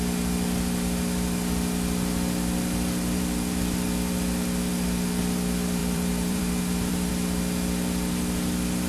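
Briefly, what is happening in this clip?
Steady electrical mains hum with a layer of hiss, as on a blank stretch of old videotape. It holds several low tones together and never changes beyond small shifts in their balance.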